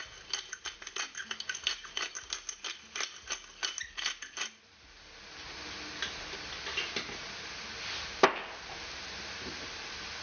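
Pepper mill grinding: a rapid run of small clicks, about seven a second, lasting nearly five seconds and then stopping. One sharp knock follows later, the loudest sound here.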